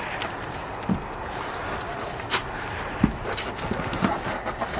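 A hen clucking faintly, with scattered soft knocks and rustles.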